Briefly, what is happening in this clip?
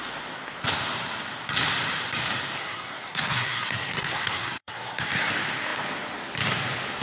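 Volleyballs being struck on forearm passes and bouncing on a wooden gym floor: an irregular scatter of sharp smacks from several balls at once, echoing around a large hall.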